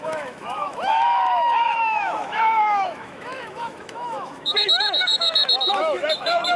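Men shouting from the sideline, then a referee's pea whistle blowing two long trilling blasts from about four seconds in, signalling the play dead after the tackle.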